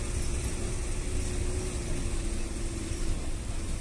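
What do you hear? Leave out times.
Bus engine running and road noise, heard from inside the bus cabin while it drives.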